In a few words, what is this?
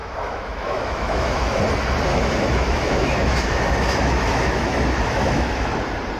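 train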